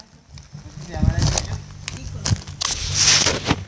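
Rustling and scraping of a phone being handled and turned around against clothing, loudest about three seconds in, with brief faint voices.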